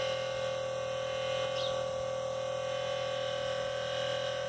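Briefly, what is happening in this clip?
Tesla Model S air-suspension compressor running steadily with a constant electric hum, pumping air into the air springs to lift the car. A few faint knocks are heard along with it.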